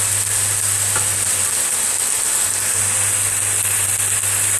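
Chopped onions sizzling steadily in hot oil in a kadhai. The onions are part-way through frying, just starting to turn pink.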